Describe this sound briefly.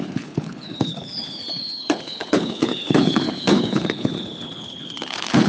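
Rapid-fire fireworks of small No. 2 (about 6 cm) shells: a steady run of bangs and crackling bursts.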